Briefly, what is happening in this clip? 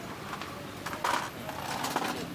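Kitchen utensils clattering: scattered sharp knocks and scrapes.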